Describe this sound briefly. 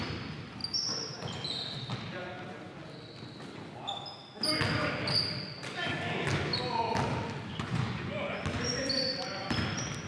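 Basketball game sounds in a large, echoing gym: a basketball bouncing on the hardwood floor, sneakers squeaking in short high chirps, and players' voices calling out.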